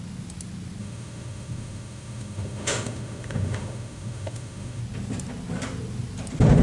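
A faint steady low hum with a few small scattered clicks, then one loud knock about six and a half seconds in that dies away quickly.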